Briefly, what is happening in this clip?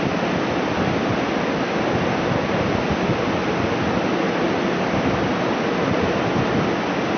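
Steady rushing noise of wind on the microphone.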